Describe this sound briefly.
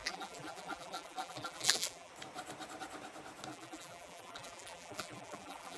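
Marker scribbling on paper as a small piece is coloured in: many quick, faint scratchy strokes.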